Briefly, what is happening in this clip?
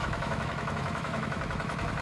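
Single-cylinder diesel engine of a Kubota walking tractor running steadily with a rapid chugging beat as it pulls a plough through the soil.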